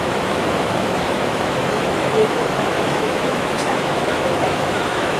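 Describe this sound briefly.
A steady, even hiss of background noise.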